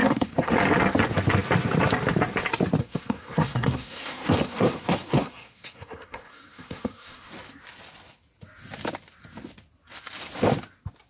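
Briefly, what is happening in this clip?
Cucumbers poured from a plastic bucket, tumbling into a plastic-lined cardboard box.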